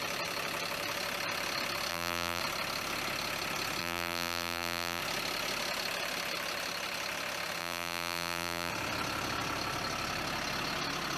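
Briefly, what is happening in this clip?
Caterpillar C7 7.2-litre inline-six turbo diesel idling steadily.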